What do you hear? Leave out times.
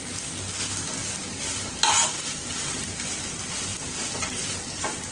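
Mashed potato masala sizzling in a nonstick frying pan while a spatula stirs and mashes it. Occasional clicks of the spatula against the pan break through the steady hiss.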